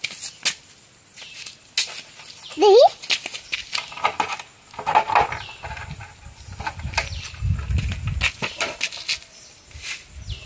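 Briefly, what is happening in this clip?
Scattered short clicks and knocks from hand work on a Hero Honda Splendor motorcycle's side panel as it is being opened.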